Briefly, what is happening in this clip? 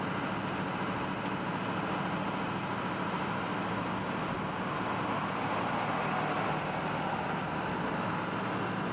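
Steady engine and road noise inside a moving car's cabin.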